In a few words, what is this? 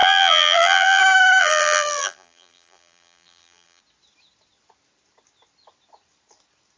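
rooster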